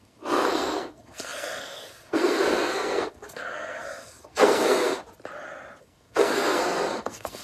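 A latex balloon being blown up by mouth: four long, loud puffs of breath into it, each followed by a quieter breath in.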